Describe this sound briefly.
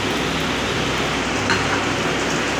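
Masala dosa sizzling in oil and butter on a hot tawa: a steady, even hiss.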